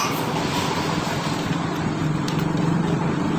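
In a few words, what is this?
metal clink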